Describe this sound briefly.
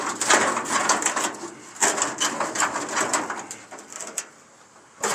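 Rusted steel hood of an old International Harvester being worked against its seized hinges and latch: three stretches of metal rattling and scraping.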